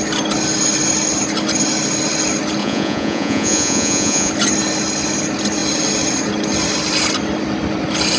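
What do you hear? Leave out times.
Twist drill in a milling machine's spindle boring through a metal flange. The machine hums steadily under a high-pitched squeal from the bit cutting the metal, which comes and goes.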